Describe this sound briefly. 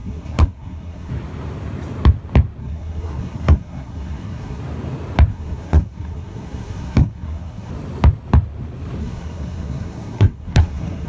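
Aerial firework shells bursting: about twenty sharp, distant bangs at irregular intervals, some in quick pairs, over a steady low rumble.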